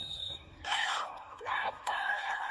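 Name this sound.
whistle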